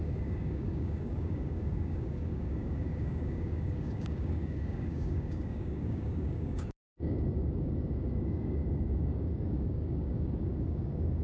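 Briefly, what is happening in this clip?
Steady cabin noise of an Airbus A321-211 in flight, heard from a window seat beside the wing: the low rumble of the CFM56 engines and rushing air.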